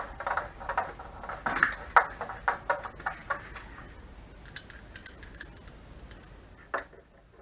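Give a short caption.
Hands working on the plastic housing and parts of a Tacx Flux smart trainer: scattered clicks, knocks and light clatter of hard parts.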